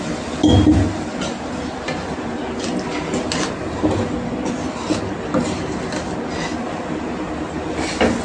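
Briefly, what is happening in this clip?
Chopped vegetables sizzling loudly in hot oil in a pan as they are stirred with a wooden spatula.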